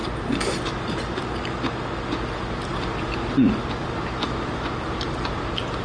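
Eating sounds: a mouthful of stir-fried pea shoots slurped in at the start, then chewing with scattered light clicks of chopsticks against a ceramic rice bowl. About halfway through comes a short low hum, the loudest sound here.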